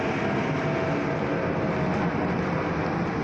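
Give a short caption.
Steady rushing noise of ocean surf breaking on the rocks.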